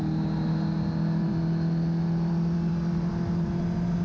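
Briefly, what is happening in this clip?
Turbocharged, methanol-fuelled four-cylinder jet ski engine running on the water, its pitch rising and falling as the throttle is worked.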